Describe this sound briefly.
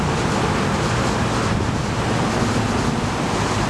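Steady wind rushing and buffeting the microphone.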